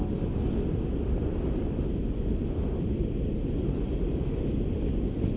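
Wind rushing over an action camera's microphone during a fast downhill ski or snowboard run: a loud, steady low roar.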